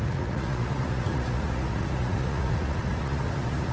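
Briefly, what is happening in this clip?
Electric limited-express train pulling out of the station, heard from inside the passenger car: a steady low hum and running rumble that grows slightly louder as the train gathers speed.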